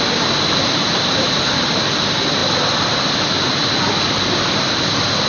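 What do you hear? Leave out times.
Hose production line machinery running: a steady wash of noise with a constant high-pitched whine and a low hum.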